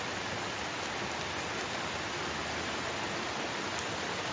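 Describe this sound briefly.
Steady rain falling, an even, unbroken hiss with no distinct drops or pauses.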